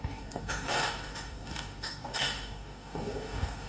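A spoon stirring thick glutinous rice and black-eyed pea pudding in an Instant Pot's stainless steel inner pot, knocking against the pot several times with sharp clinks, the loudest about half a second in.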